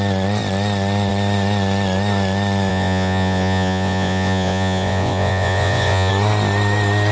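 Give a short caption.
Small engine of a CY80 mini rotary tiller running under load as its eight tines churn hard, never-tilled soil.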